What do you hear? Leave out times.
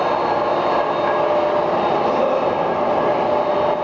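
Steady, loud machinery noise in a machine shop: an even mechanical rumble with a constant hum-like tone running through it, and a few faint ticks.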